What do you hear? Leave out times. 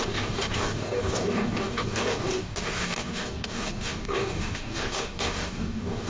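Scattered light taps and clicks as a steel G-clamp is screwed tight and a hammer works the thin sheet-steel panels of a welded horse-head sculpture, pulling in the gaps at the nose.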